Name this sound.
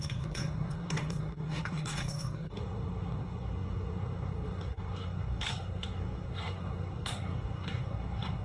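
suspension fork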